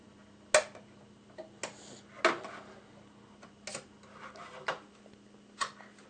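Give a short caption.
A can of light media crema being opened and handled: about seven sharp clicks and knocks at irregular intervals, over a low steady hum.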